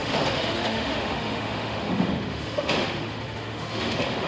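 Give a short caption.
Automated side-loader garbage truck working: its engine runs with a steady hum while the hydraulic arm tips a wheeled trash cart into the hopper and sets it back down.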